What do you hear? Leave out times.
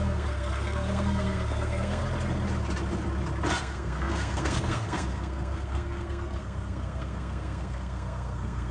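JCB backhoe loader's diesel engine running, its revs rising and falling several times.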